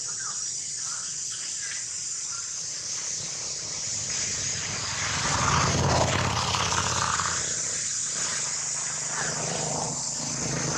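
Insects, crickets or cicadas, droning steadily at a high pitch in the forest, with a louder stretch of rustling noise about five to seven seconds in.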